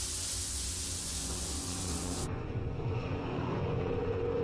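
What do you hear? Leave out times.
Shower running.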